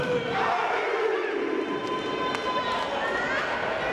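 Crowd shouting and cheering, with loud yells and a rising call rising above the din near the end.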